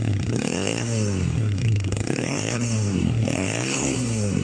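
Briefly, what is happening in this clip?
Honda CG125's single-cylinder four-stroke engine, rebuilt and just through its 500 km running-in, idling with a steady even beat.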